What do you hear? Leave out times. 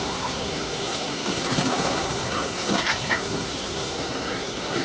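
Garden ambience.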